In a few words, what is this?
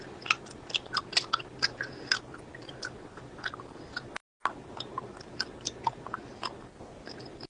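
gum chewing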